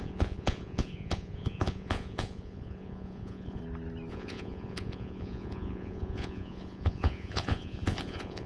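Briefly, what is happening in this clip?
Hand hammer driving nails through the nailing flange of vinyl siding.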